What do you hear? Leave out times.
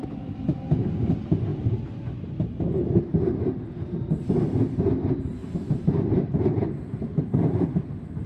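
Sydney Trains Waratah double-deck electric trains departing. There is a steady rumble of wheels on rail.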